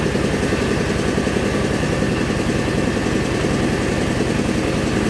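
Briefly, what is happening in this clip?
Engine-driven rice milling machine running steadily while milling paddy.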